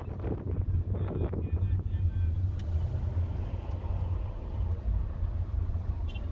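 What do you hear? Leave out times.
Steady low rumble of a Chevrolet's engine and road noise heard inside the moving car's cabin.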